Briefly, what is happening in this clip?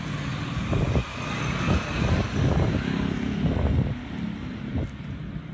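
Motorcycle and car traffic running along a town street, heard from a moving bicycle, with uneven low rumbling surges.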